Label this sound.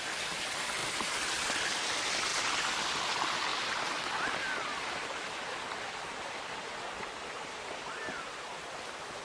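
running water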